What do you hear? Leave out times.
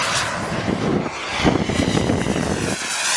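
Small gas-turbine engines of radio-controlled model jets in flight: a loud, steady rush with a high whine.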